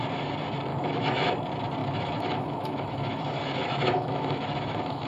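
Spirit box sweeping through radio frequencies: a steady hiss of radio static with brief blips here and there as it skips between stations.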